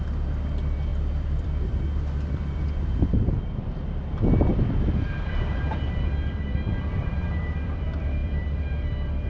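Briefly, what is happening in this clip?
Steady low machinery hum from a container ship and the wharf beside it.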